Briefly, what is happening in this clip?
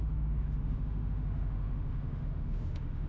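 A car driving along a town street: steady engine and road rumble, with the engine note rising and falling as it speeds up and slows. Short car-horn toots sound a few times.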